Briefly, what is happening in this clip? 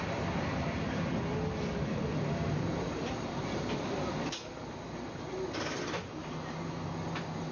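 Diesel railcar running along a rural branch line: a steady engine drone under rail and running noise.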